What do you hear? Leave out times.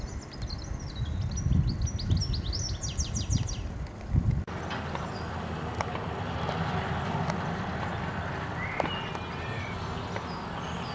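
Small birds singing in repeated short, rapid high trills and chirps, over a low, uneven rumble on the microphone.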